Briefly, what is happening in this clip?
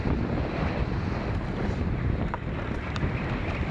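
Wind rushing over the microphone of a camera on a mountain bike speeding down a dirt trail. Under it are the rumble of tyres on dirt and gravel and scattered sharp clicks and rattles from the bike, bunched together late on.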